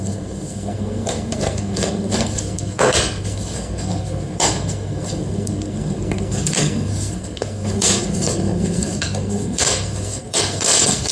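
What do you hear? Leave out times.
Laptop bottom cover being worked loose and unclipped by hand.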